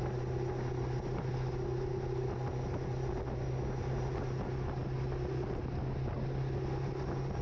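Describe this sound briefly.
Ford 7.3 Powerstroke V8 turbodiesel truck running steadily at road speed under a towing load, a constant low drone, with wind buffeting the microphone and road noise.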